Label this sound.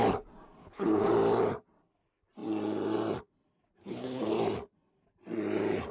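bear, goose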